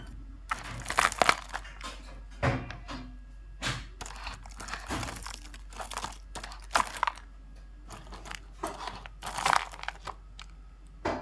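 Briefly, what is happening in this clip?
Crisp crunching of deep-fried breaded food being eaten close to the microphone.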